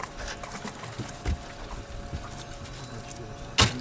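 Scattered light knocks and clicks of fishing gear and feet on a boat deck, with one sharp knock near the end, over a faint steady hum.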